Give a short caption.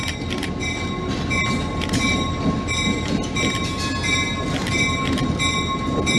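A diesel-hauled freight train passes a grade crossing: the Providence & Worcester locomotive goes by and its boxcars clatter over the rails.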